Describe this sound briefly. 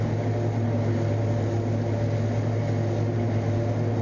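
Allis-Chalmers 190XT tractor and the PTO-driven Gehl 750 forage harvester it pulls, running at a steady, even hum while chopping standing corn, heard up close.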